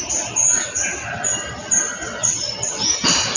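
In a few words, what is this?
bird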